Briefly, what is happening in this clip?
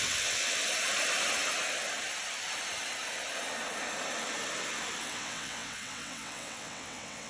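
Wren 54 Mk 3 model turbojet running with a steady high-pitched turbine whine and a rushing jet hiss.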